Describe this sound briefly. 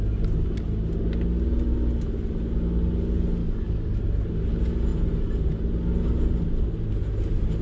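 Honda N-VAN's three-cylinder kei engine and road noise rumbling as the van drives slowly along a bumpy grass-and-dirt track. The engine hum is steady, with scattered sharp knocks and clicks.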